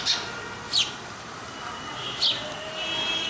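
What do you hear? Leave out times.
Indian house sparrow chirping: short sharp chirps repeated at irregular intervals.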